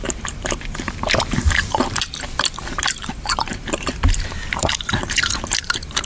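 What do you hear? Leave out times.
Close-miked eating of mung bean porridge: continuous wet chewing and mouth sounds, with clicks of a ceramic spoon in the bowl.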